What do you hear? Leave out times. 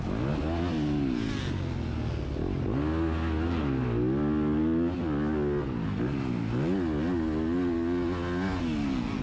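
Single-cylinder four-stroke motocross bike, a Honda CRF250R, being ridden hard on a track.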